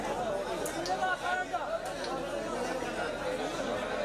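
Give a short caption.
Crowd chatter: many voices talking over each other at once, steady throughout, with no single voice standing out.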